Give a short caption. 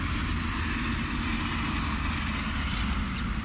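Car traffic on a wet street: a steady tyre hiss over a low engine rumble.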